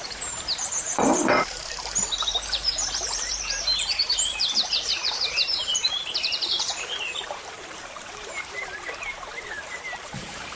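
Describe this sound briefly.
Small birds chirping and trilling repeatedly in the background over a steady hiss.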